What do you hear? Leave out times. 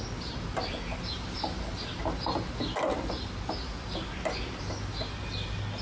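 Small metallic clicks and taps of a screwdriver turning a tiny screw and lock washer on a fuel-cap trigger catch.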